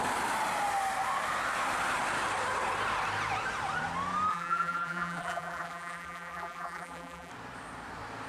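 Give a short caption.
Fire engine's siren wailing, sliding slowly up and down in pitch, with short low air-horn blasts in between, as the truck approaches on an emergency run.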